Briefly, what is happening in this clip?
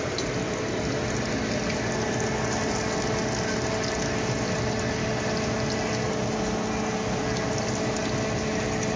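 Breaded crappie fillets frying in oil in a skillet.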